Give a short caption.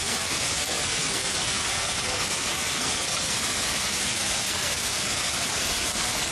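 A steady, even hiss at an unchanging level, with faint voices in the background.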